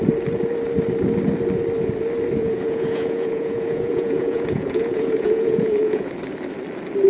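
City Boss V5 electric scooter riding on a rough asphalt road: a steady motor whine over rumbling tyre and road noise. About five and a half seconds in, the whine drops slightly in pitch and the sound quietens, then it comes back louder just before the end.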